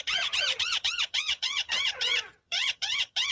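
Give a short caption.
Crakes (tikusan), of the kind pictured as white-browed crakes, calling in a busy chorus of rapid, chattering runs of short arched notes, several birds overlapping.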